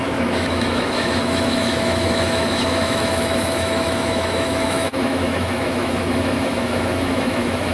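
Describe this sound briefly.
Metal lathe running under a turning cut, a steady machine hum with a faint whine as the tool takes metal off the spinning workpiece.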